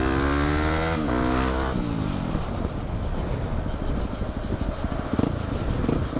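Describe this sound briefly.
Yamaha WR250 supermoto's single-cylinder four-stroke engine heard from the rider's seat, accelerating through the gears. The pitch climbs in long rising sweeps and drops back at each shift, several times over.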